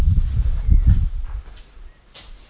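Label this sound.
rifle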